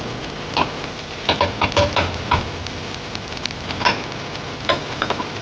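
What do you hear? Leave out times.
Stainless steel stand-mixer bowl and dough hook clinking and clicking as they are handled and fitted onto the mixer. The metal knocks come irregularly, some ringing briefly.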